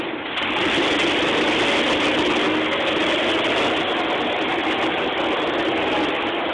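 Go-kart engines running on the track: a loud, steady mechanical drone.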